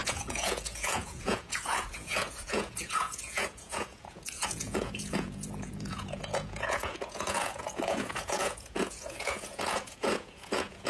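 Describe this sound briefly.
Hard clear ice cubes being bitten and chewed close to a lapel microphone.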